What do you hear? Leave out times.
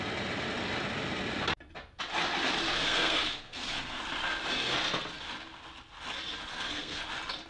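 Electric forge blower made from a car heater fan running steadily with an even rush of air.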